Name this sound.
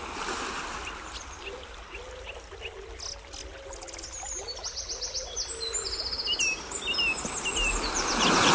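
water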